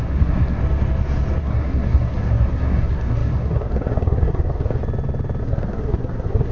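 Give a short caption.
Steady cabin noise of an A-Star (AS350) helicopter in flight, heard from inside the cockpit: a heavy low drone of the main rotor and single turbine engine.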